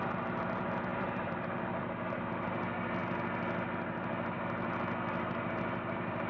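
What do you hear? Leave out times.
1980 Kenworth truck's diesel engine running steadily under way, heard from inside the cab.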